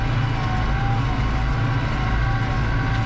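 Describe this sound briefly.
New Holland TD85 tractor's turbocharged diesel engine running steadily under load, pulling a disc harrow through ploughed soil, heard from inside the cab. A steady turbo whine sits over the deep engine drone.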